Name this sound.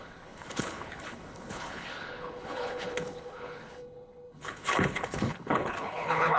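geese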